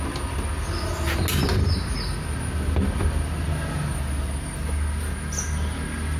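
Portable toilet cabin door being swung shut, with a sharp knock about a second in and a smaller one about two and a half seconds in, over a steady low hum.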